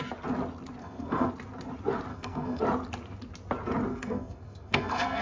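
A ladle stirring thick chicken curry gravy in a large metal pot, working freshly added coconut oil through it: a run of irregular wet squelching and sloshing strokes, louder for a moment about four and a half seconds in.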